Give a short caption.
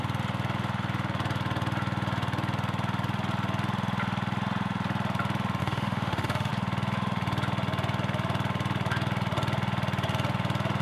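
Rototiller's Honda 200cc single-cylinder engine running steadily under load while the tiller works through garden soil.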